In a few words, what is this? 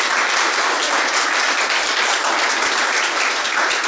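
applause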